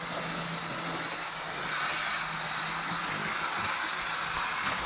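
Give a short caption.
Model train running on a layout: a steady electric motor hum with the continuous rattle of wheels on the track.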